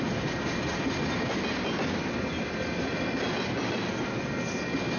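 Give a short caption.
Double-stack intermodal container cars rolling past: a loud, steady rumble of steel wheels on the rails with wheel clatter, and thin high ringing tones over it.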